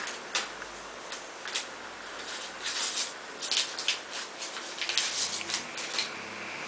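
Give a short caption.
Groenendael puppy's claws clicking on a tile floor as it moves about.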